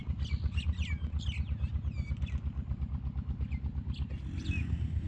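An engine running steadily with a quick, even low thumping, with birds chirping over it, most in the first half and again briefly near the end.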